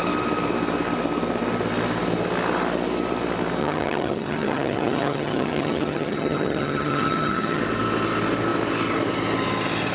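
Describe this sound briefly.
Mil Mi-17 twin-turbine helicopter running at close range, the steady high whine of its turbine engines over the beat of the main rotor as it lifts off and flies low.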